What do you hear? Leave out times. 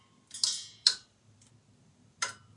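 A series of about eight light knocks and clinks, spaced irregularly, several of them with a short metallic ring: small things being handled against stainless steel.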